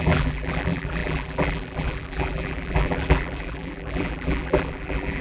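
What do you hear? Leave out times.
Train wheels clacking over rail joints and points with a steady rumble, heard from inside a moving coach of the 17031 Mumbai–Hyderabad Express.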